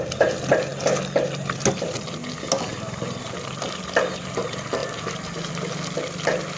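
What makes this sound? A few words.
spoon stirring pot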